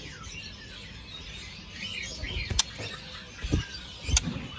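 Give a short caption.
Scattered short chirps and calls from caged songbirds.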